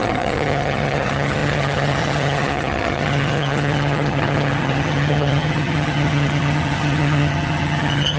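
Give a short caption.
2013 Volvo ECR88 compact excavator's diesel engine running steadily under hydraulic load while the upper structure swings back and forth, its note shifting slightly now and then.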